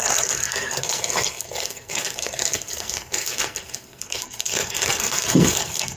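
Clear plastic packaging bag crinkling and rustling as it is handled, with a soft knock a little after halfway through.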